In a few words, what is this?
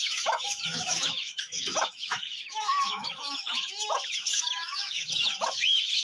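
chicken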